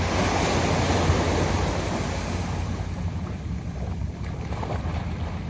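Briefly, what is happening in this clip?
Surf washing onto the shore, with wind rumbling on the microphone.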